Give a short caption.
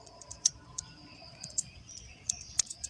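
Ghee and oil heating in a wok: a faint steady sizzle with scattered sharp crackles and pops at uneven intervals.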